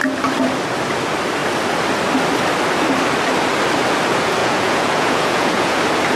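Fast-flowing river in spate, its brown water rushing steadily over the rocks.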